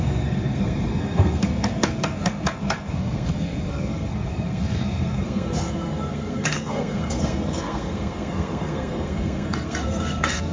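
Metal spatula clinking and scraping against a large iron wok while rice noodles are stirred in boiling water. There is a quick run of taps about one and a half seconds in and single clinks later, over a steady background hiss.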